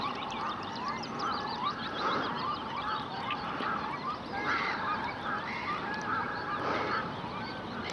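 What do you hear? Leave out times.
A faint, busy chorus of many birds calling over the lake: short honking and chirping calls repeated and overlapping.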